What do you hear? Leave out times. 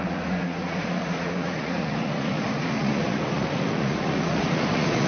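A pack of DIRT Big Block Modified dirt-track race cars, their big-block V8 engines running hard together at racing speed.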